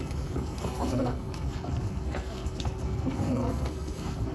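Wooden spoon stirring and scraping a thick onion, garlic and tomato-paste masala frying in ghee in a stainless steel pot, with light clicks of the spoon against the metal.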